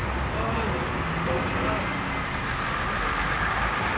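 A steady low rumble with faint, indistinct voices.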